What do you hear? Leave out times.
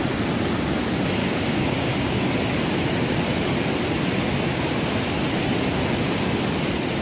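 Steady, loud rush of the Triberg waterfalls' white water.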